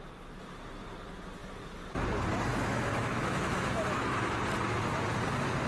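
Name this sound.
traffic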